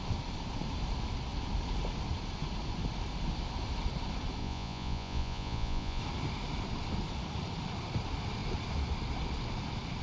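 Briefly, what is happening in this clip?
Steady rush of whitewater river rapids, with wind buffeting the microphone in a heavy, irregular low rumble.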